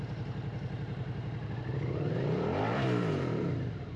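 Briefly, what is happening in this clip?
Suzuki SV650's 645 cc V-twin, fitted with a Scorpion carbon-fibre exhaust, idling steadily.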